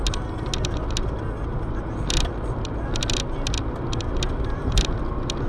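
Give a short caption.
Car interior road and engine noise picked up by a dashcam, with frequent sharp clicks.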